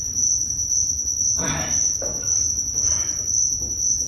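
A steady high-pitched whine, with a couple of faint brief noises about halfway through and again shortly after.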